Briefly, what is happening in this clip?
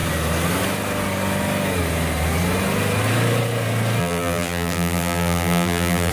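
Off-road SUV engine running under load, its revs rising and falling repeatedly.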